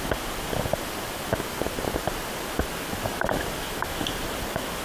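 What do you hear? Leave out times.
Underwater sound picked up by a submerged camera.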